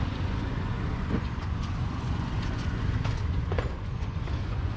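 Steady low rumble of street traffic, with a few faint clicks.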